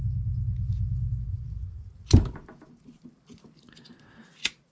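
Disposable lighter's flame burning with a steady low flutter while it melts the cut end of paracord, stopping with a sharp click about two seconds in as the lighter is let go. Faint handling sounds follow, then another sharp click near the end.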